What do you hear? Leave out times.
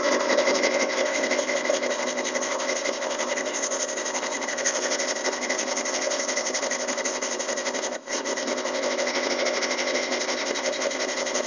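A diamond whetstone on a Ruixin Pro RX 008 guided-arm sharpener grinds steadily back and forth along a steak knife's steel edge.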